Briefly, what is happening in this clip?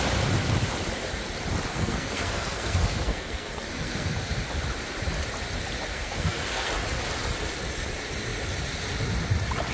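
Wind buffeting the microphone, a steady rushing rumble that rises and falls in gusts.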